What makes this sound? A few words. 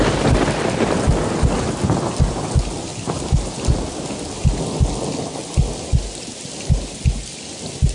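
heartbeat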